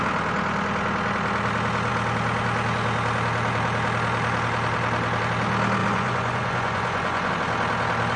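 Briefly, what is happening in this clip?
Ford 675D backhoe loader's diesel engine running steadily while the loader hydraulics raise the front bucket and lower it again.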